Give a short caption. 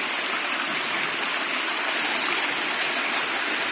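Small rocky forest stream rushing and splashing over stones in little cascades, a steady water rush.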